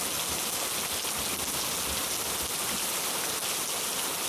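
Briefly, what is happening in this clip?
Steady rain, a dense even hiss with faint scattered drop ticks.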